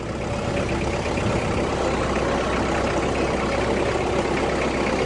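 Kubota compact tractor's diesel engine running steadily while the tractor drives, heard close up from the driver's seat, picking up slightly over the first second or two.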